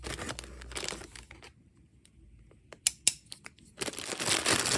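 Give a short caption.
Thin clear plastic packaging bags crinkling as they are handled and rummaged through in a box of bagged items.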